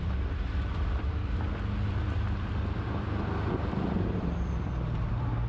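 Roadster race car's engine running at speed on track, with steady wind and road noise around it. The engine note steps up and down in pitch a few times.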